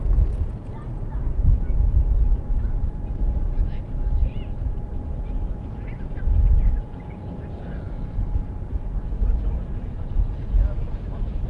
Langel Rheinufer, Köln, Deutschland - Zum ersten mal im Jahr im Sand am Rhein / First Time this year in the sand of the River Rhine
Einige Jugendliche versammeln sich das erste Mal im Jahr im Sand am Ufer des Rheins. Ein Hund bellt im Hintergrund. Motorengeräusche in der Ferne. Fahrräder und Stimmen hinter mir.
Some teens gather for the first time in the sand on the banks of the Rhine. A dog barks in the background. Engine noise in the distance. Bicycles and voices behind me.